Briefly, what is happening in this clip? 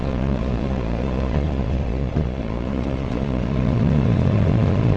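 Classic car's engine running steadily on the move, heard from inside the car with road noise.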